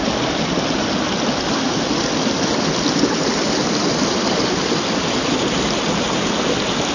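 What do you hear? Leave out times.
Small shallow stream running steadily over rocks: an even, continuous water noise.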